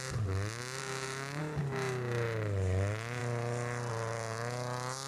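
Rally car's engine revving hard under load as it pulls out of the snowbank, its pitch rising and falling several times as the revs change.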